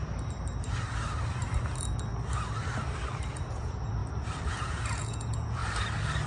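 Fishing reel being cranked, its gears and pawl ticking and whirring in spells of about a second, several times, over a steady low wind rumble.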